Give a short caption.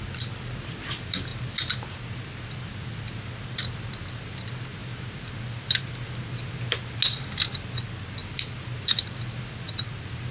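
Scattered sharp metallic clicks of an open-end wrench being set on and turned against the valve retainer nut of an FX Wildcat MKIII air rifle's action.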